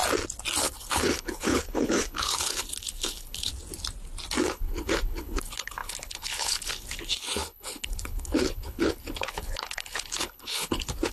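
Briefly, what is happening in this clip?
Close-miked crunching and chewing of crispy fried chicken: a dense run of sharp, crackly bites and chews, with a few brief pauses.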